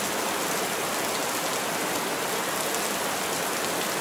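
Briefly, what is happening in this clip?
Heavy rain falling steadily on a roof, an even, unbroken hiss.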